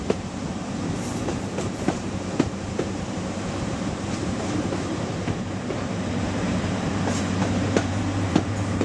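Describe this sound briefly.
A train hauled by a Class 55 Deltic diesel locomotive running along the line, heard from a carriage window: a steady rumble with wheels clicking irregularly over the track.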